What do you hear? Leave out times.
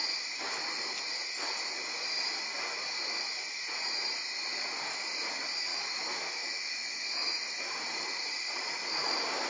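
A steady, pulsing chorus of night insects, over the rough whooshing of the flaming wicks on spinning fire staffs as they circle.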